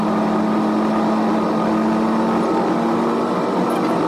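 A car cruising at highway speed, heard from inside the cabin: a steady engine drone with a low hum over road noise.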